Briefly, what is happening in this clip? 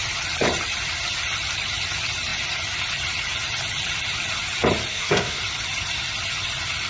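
Raw ground beef sizzling in a hot frying pan: a steady, high hiss.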